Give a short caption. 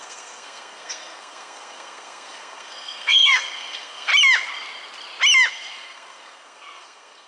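Birds calling over a steady outdoor background.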